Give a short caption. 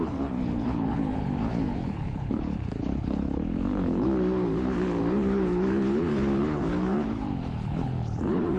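Yamaha YZ450F four-stroke motocross engine heard up close from on the bike, at race speed. Revs rise and fall again and again as the rider works the throttle and gears through ruts, corners and jumps.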